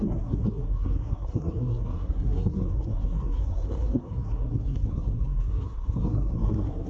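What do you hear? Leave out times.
Spray water inside a running Bosch dishwasher, heard from within the tub: loud, dense splashing and pattering with many irregular spatters over a constant low rumble.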